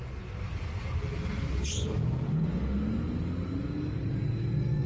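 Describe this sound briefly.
VMZ-5298.01 trolleybus pulling away from a standstill. Its electric traction drive gives a whine that rises steadily in pitch as the bus gathers speed, over a low running rumble that grows louder.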